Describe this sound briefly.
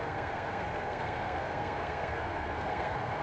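BART Fleet of the Future train running at speed, heard from inside the passenger car: a loud, steady rumble of wheels on rail with a constant whine over it.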